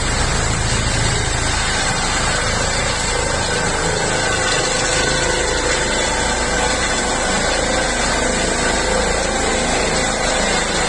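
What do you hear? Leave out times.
Eurocopter EC135 air-ambulance helicopter's twin turbines and rotor running loud and steady.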